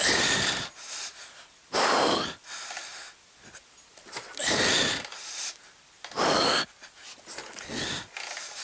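A man breathing out hard in heavy puffs, about one every two seconds and five in all, the loudest about two seconds in, as he keeps kick-starting a cold kick-start-only V-twin chopper. The engine does not fire.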